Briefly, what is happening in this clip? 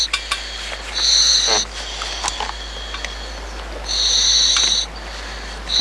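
Scuba regulator hissing with each inhalation.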